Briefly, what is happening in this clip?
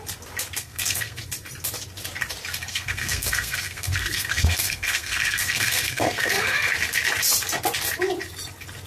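Clinks, knocks and scrapes of a metal spoon and utensils against a steel kadai.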